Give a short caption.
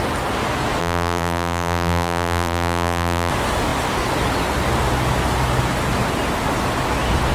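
Steady outdoor ambience dominated by wind buffeting the microphone, a low rumble.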